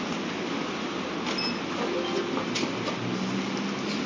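Steady shop background noise while packaged items are handled at a checkout counter, with a few light clicks and a couple of short high beeps. A low hum comes in near the end.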